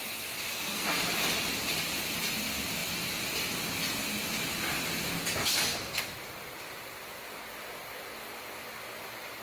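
Vacuum-forming thermoformer starting its cycle: a loud hiss of rushing air starts abruptly and runs for about six seconds, then stops with a couple of clicks and knocks. A steady machine and fan hum is left under it.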